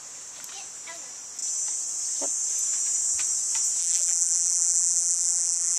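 Steady high-pitched drone of insects, such as crickets or cicadas, in the yard, stepping up suddenly in loudness about one and a half seconds in.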